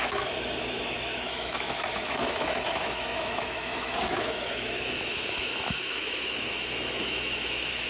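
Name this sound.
TV static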